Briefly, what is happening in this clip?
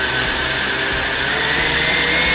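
Countertop blender motor running at full speed, whirring hot chocolate into a froth.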